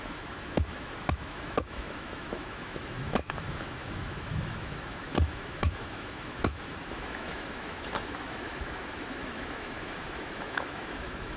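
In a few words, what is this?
frying food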